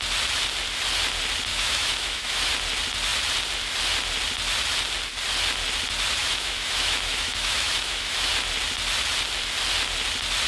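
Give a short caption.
Steady crackling hiss with frequent small clicks over a low steady hum.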